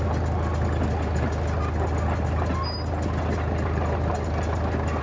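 Small Caterpillar crawler tractor driving along, its engine running at a steady low note under a continuous fine clatter of the steel tracks.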